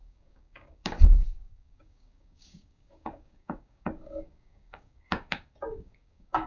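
Scattered light clicks and knocks as a violin and its bow are handled between playing, with one louder thump about a second in.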